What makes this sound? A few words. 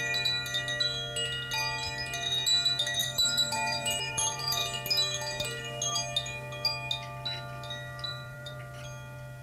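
wind chime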